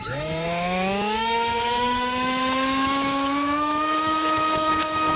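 Sky Surfer RC plane's electric motor and propeller spooling up to full throttle for a takeoff run: a whine that starts suddenly, rises in pitch for about four seconds, then holds steady. There are a couple of sharp ticks about five seconds in.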